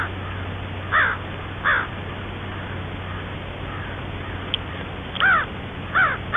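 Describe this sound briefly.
American crows cawing.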